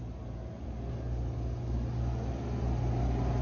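A motor vehicle's engine running with a low, steady hum, growing louder as it draws closer.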